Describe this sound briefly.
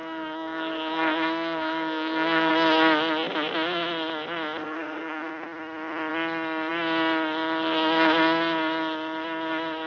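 Many honey bees buzzing together in a dense, even drone.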